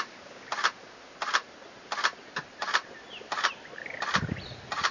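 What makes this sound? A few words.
clicks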